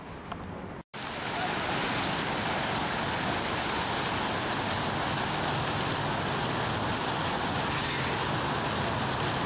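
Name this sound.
fountain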